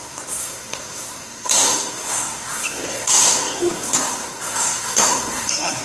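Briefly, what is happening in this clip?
Sports shoes stamping and squeaking on a hard indoor court floor during badminton footwork drills.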